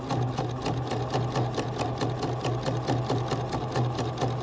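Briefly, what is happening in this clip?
Domestic electric sewing machine running a long gathering stitch: steady motor hum with rapid, evenly spaced needle strokes.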